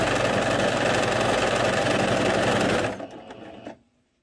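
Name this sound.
sewing machine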